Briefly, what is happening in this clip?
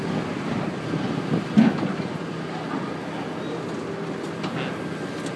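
Caterpillar 322C excavator running steadily as its hydraulic thumb swings open and closed. A few knocks are heard.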